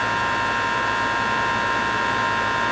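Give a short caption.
Heat pump running: a steady mechanical drone with an even, high whine that does not change.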